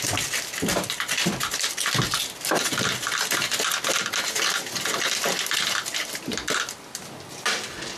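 Rapid irregular clicking, rattling and scraping of small hard pieces being handled by hand, as a dismantled aerial firework shell's parts are picked out and sorted.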